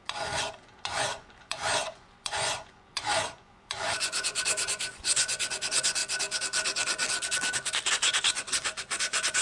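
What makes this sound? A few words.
file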